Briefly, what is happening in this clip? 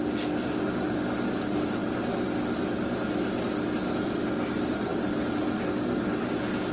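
Mr Hobby PS-290 fan-cap airbrush spraying primer, a steady hiss of air and paint over a steady machine hum.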